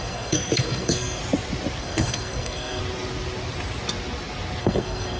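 A 22 mm socket and ratchet being handled: a handful of light, sharp metallic clicks, most of them in the first two seconds and one more near the end.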